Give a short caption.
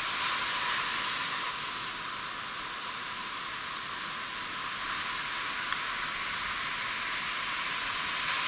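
Surf from a rough sea washing onto a beach: a steady, hissy wash that swells louder now and then, with hardly any low rumble.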